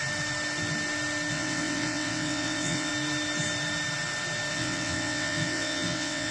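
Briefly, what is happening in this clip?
TigerTec CNC router spindle running with a steady whine while its bit engraves an aluminium composite panel, over a lower sound that shifts as the head moves.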